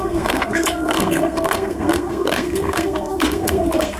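Close-miked chewing of fish and rice, with many sharp wet mouth clicks and smacks, the loudest about two and a half seconds in. Fingers squish and gather rice on a paper plate.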